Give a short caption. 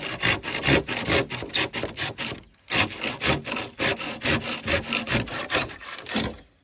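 Hand saw cutting through a green bamboo pole in quick back-and-forth strokes.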